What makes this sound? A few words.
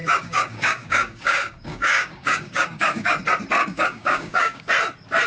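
monkey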